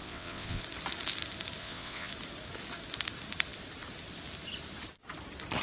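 Pork frying on a hot flat stone over a wood fire, sizzling and crackling faintly, with a few sharp ticks and a steady high-pitched whine underneath. The sizzling breaks off briefly about five seconds in, then faint crackles go on.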